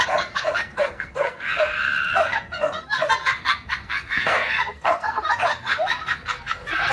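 Dogs barking and yapping in quick, high barks, about three a second, with one longer high cry about one and a half seconds in.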